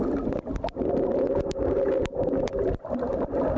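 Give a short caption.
Seascooter's electric motor and propeller running steadily underwater: a droning hum made of several steady tones over a low rumble, dipping briefly a few times, with scattered sharp clicks.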